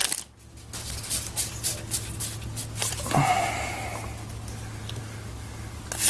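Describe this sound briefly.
Foil booster pack wrapper of a Magic.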